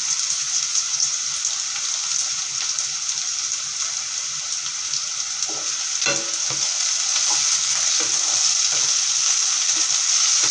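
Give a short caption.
Chopped onions with green chillies sizzling steadily in hot oil in a nonstick wok, stirred a few times with a wooden spatula that scrapes and knocks the pan.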